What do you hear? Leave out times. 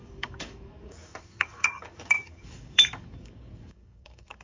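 Shopping items being handled and set down in a red plastic shopping cart: irregular sharp clicks and knocks of boxes, bottles and a glass jar against the cart's perforated plastic, with packaging rustle.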